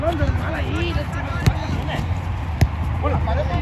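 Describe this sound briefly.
Players' shouts and calls across a soccer pitch, scattered and unclear, over a steady low rumble, with a few sharp thuds of the ball being kicked.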